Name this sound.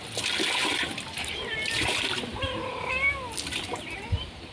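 cat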